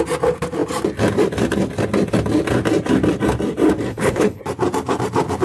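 A bare hacksaw blade, held by hand without its frame, sawing back and forth through a plaster of Paris scenery shell laid over paper towel and cardboard lattice: quick, rough scraping strokes, one after another, with a short break a little over halfway.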